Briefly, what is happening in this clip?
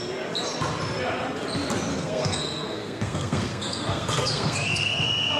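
Indoor volleyball rally on a hardwood court: sneakers squeaking, the ball struck with sharp smacks, and players calling out, echoing in a large gym.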